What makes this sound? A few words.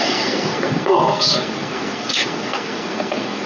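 breathing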